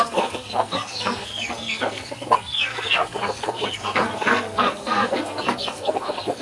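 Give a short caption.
A flock of domestic chickens clucking continuously while pecking at food, overlapping short calls mixed with quick high chirps.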